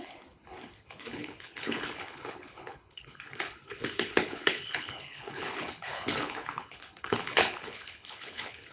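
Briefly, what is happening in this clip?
Packing tape and plastic wrap being peeled, torn and crinkled off a heavily taped parcel, in irregular crackles and rips.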